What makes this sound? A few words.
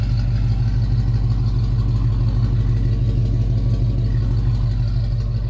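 car engine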